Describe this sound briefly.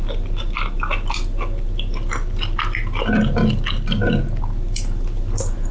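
Close-miked chewing of a crunchy Flamin' Hot fried pickle, with many small crunches and wet mouth clicks throughout.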